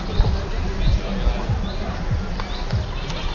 We are at a parking lodge between two different schools. We use a "ZoomH1" microphone.